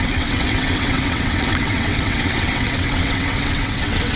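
DF4DK diesel-electric locomotive's V16 diesel engine running with a steady low drone as the locomotive moves slowly past.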